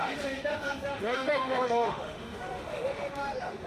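Chatter of several voices talking over one another, photographers calling out, loudest in the middle.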